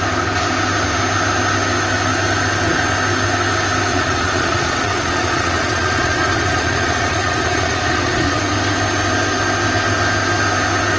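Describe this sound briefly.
Steady hiss with a faint hum, unchanging: background machine noise.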